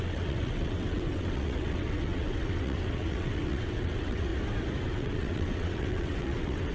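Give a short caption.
Steady roar of a military transport aircraft's engines and rushing air, heard from inside the cabin with the rear ramp open during a paratrooper jump.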